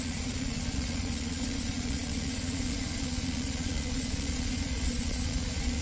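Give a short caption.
Graffiti-removal machine running steadily while its cleaning head, fed by a suction hose, is held against a rendered wall: a constant hum with a high steady hiss.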